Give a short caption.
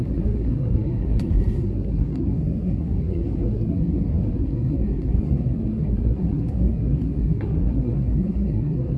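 Cabin noise of an Airbus A320-200 after touchdown.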